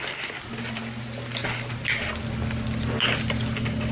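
Eating sounds: sharp mouth clicks and smacks from people chewing fries and chicken, the two loudest about two and three seconds in. Under them runs a steady low hum that starts within the first second.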